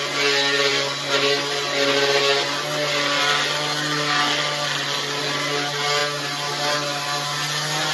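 Electric orbital sander, its dust-extraction hose attached, running flat against a panel: a steady motor hum under a rough sanding hiss. The sound cuts off suddenly near the end as the sander is switched off.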